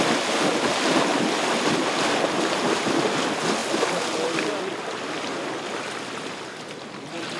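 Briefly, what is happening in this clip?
Several swimmers sprinting freestyle close by, their arms and kicks splashing steadily in the water.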